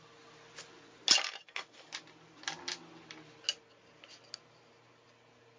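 Wooden boards and small blocks being set down and shifted on a plywood table-saw top: one louder clattering knock about a second in, then scattered light clicks and taps.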